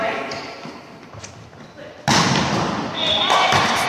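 Indoor volleyball play in a gym: players' voices, then a sharp smack of a ball strike about two seconds in, followed by more loud, echoing court noise.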